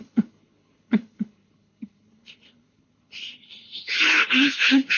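A few soft clicks, then near the end a loud, breathy outburst of a person's voice lasting about a second.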